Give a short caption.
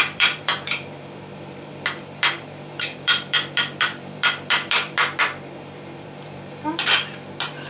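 Spoon beating egg yolk and sour cream in a ceramic bowl: quick runs of clinks against the bowl, broken by short pauses.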